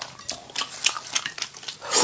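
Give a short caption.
A person chewing and biting food at the mouth, heard very close through a clip-on microphone: many short, irregular wet clicks and crunches.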